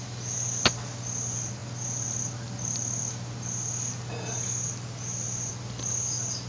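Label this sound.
cricket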